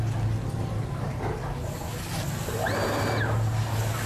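Water hissing through a barely opened ball valve on a house water line, building up about two seconds in and swelling a second later, over a steady low hum. The flow is only a small leak, too little to trip the pump's flow switch, so the pump does not cut in.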